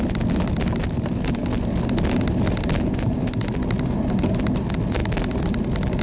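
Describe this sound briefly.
Wind rushing over the microphone and rolling road noise from riding a bicycle, steady throughout.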